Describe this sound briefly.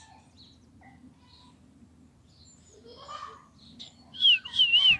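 Scattered short, high chirping and whistle-like notes.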